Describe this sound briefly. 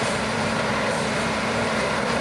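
Ballast tamping machine running loudly and steadily on the track, its engine and hydraulics giving a constant drone with a steady hum.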